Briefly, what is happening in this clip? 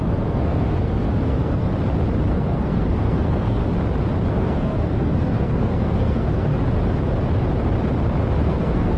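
Moto Guzzi Griso V-twin motorcycle cruising at a steady road speed: engine note and wind rush blend into one loud, unbroken noise.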